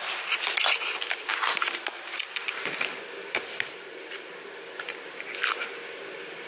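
Soft crinkling with scattered clicks and taps of small objects being handled, most of it in the first half and one more short cluster near the end.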